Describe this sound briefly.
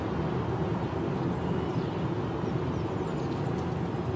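Electric commuter train rolling past slowly on the tracks: a steady rumble of wheels on rail that gradually fades.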